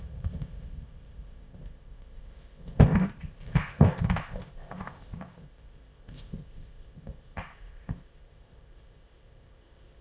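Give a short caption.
Small tools clicking, tapping and knocking on a workbench during circuit-board rework, with scattered single clicks and a few louder clusters, over a steady low electrical hum.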